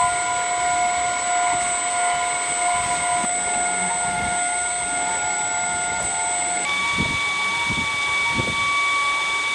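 Maircle cordless stick vacuum running: a steady high motor whine over a rushing hiss of suction. About six and a half seconds in, the whine shifts abruptly to a different pitch.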